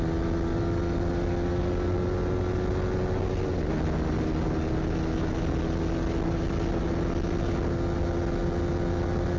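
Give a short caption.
Yamaha R15M's 155 cc single-cylinder engine running at speed on the road, its pitch climbing slowly and dipping several times as the revs change, over steady wind rush.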